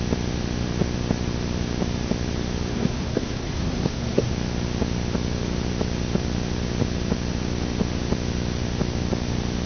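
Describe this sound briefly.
Steady electrical hum and hiss on the recording, with frequent faint clicks; no sound from the field stands out.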